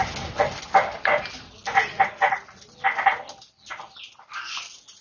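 An animal calling in short, even-pitched calls, about three a second in bursts, fading near the end, with a rustle in the first second.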